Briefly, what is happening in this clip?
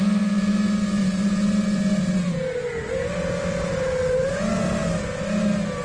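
Electric motors and propellers of a 5-inch FPV quadcopter (iFlight Nazgul Evoque 5 on a 4S 14.8 V battery) buzzing in flight, the pitch rising and falling with the throttle.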